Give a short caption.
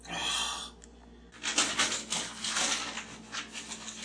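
A sharp knock.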